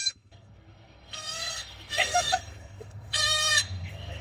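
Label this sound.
goat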